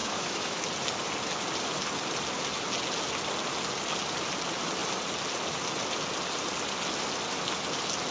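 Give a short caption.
Steady rain falling on trees, foliage and ground: an even, unbroken hiss that holds the same level throughout.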